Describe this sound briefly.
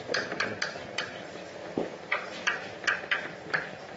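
Chalk tapping and scraping on a blackboard as capital letters are written.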